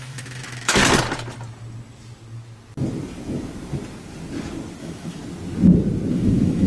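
Thunder rumbling low and rolling, swelling loudest about two-thirds of the way in. Before it sets in, a steady low hum and one short burst of noise are heard.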